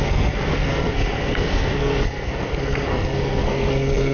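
Suzuki Katana 600's inline-four engine running steadily at freeway cruising speed, heard from a helmet-mounted camera, with heavy wind rush on the microphone.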